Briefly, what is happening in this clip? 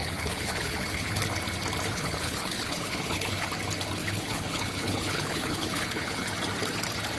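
Water trickling and splashing steadily into a concrete eel tank, with a faint steady high tone running under it.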